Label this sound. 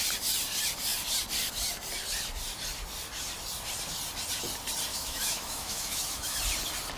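fishing reel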